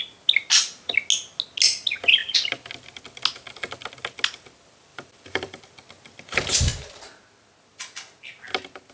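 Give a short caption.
Two budgerigars chirping and chattering in quick short calls, with many sharp clicks mixed in.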